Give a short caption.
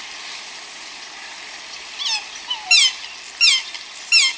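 Bird calls from separate recordings cut one after another. First a steady series of short repeated calls from a fiery-billed aracari, a small toucan.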